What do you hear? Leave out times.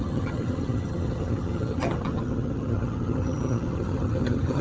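Diesel engine of a JCB 3DX backhoe loader running steadily while it works.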